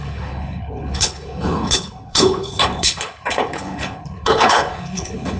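Red ratchet-type PP-R pipe cutter being squeezed through white PP-R plastic water pipe: a string of sharp, separate clicks and snaps as the blade ratchets through, with a quicker cluster of clicks near the end.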